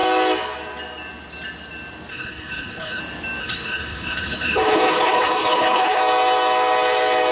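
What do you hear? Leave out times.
Freight locomotive horn sounding three blasts.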